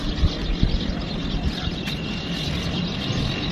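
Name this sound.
outdoor ambience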